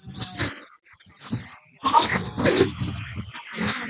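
Men groaning and sighing in dismay at a near miss, soft at first, with a louder breathy anguished outburst a little over halfway through.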